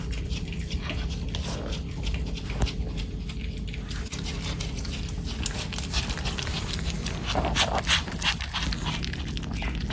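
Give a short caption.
Pomeranian crunching and nibbling the shell off a hard-boiled egg.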